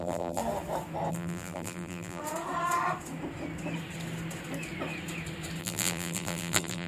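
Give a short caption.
Aseel chickens clucking as they feed together, with short calls and small high peeps, over many sharp clicks of beaks pecking at a metal feed bowl. A steady low hum runs underneath.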